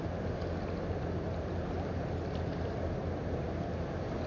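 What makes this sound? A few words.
boat engine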